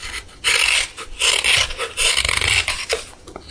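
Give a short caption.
Carving knife shaving chips off a block of wood by hand.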